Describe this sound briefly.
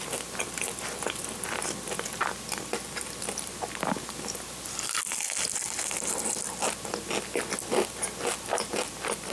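Close-miked eating of Portuguese-style egg tarts: flaky puff pastry crunching and crackling under bites, with chewing in between.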